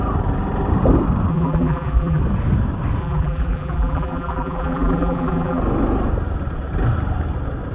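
Motorcycle engine running steadily at low road speed on a dirt road, with low rumble and noise from the ride on the helmet-camera mic. A single sharp click near the end.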